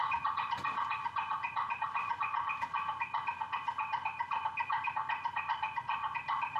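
Fast, even, bird-like chirping chatter, about eight short pulses a second at a steady pitch.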